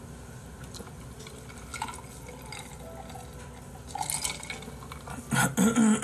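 A man drinking from a glass, with faint glass and liquid sounds. Near the end comes a loud wordless vocal sound from him: three or four short pulses that fall in pitch.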